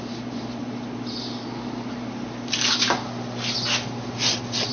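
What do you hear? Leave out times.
Steady low electrical hum.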